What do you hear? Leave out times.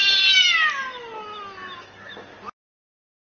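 Angry cat yowling: a series of long, drawn-out caterwauls that waver and slide down in pitch. The calls are separated by abrupt, dead-silent gaps where the recording is cut.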